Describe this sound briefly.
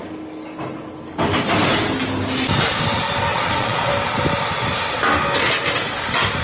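Metal clatter from steel sheet being worked on a press brake.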